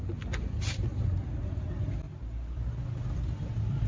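Low rumble of a motor vehicle's engine running nearby, growing louder near the end, with a few faint clicks in the first second.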